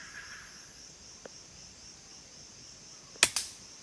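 A rifle fired once upward into the trees: a sharp crack about three and a half seconds in, with a second smaller crack right after it. A steady high chorus of forest insects runs underneath.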